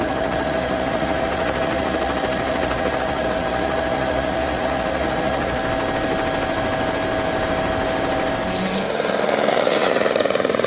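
Steady drone of a helicopter, with a whine that holds a constant pitch. About eight and a half seconds in it gives way to a rally car's engine, growing louder as the car approaches.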